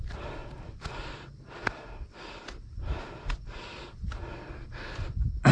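A person breathing hard from the effort of climbing a steep hill: quick, rhythmic in-and-out panting, two to three breaths a second, with one louder breath near the end.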